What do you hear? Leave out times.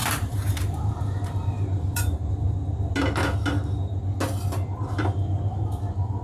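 Egg frying in a non-stick pan on a gas stove, sizzling, with clinks and knocks of the pan and utensils.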